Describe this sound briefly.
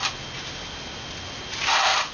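Scattered light taps, knocks and scrapes of hand work on a greensand casting mold.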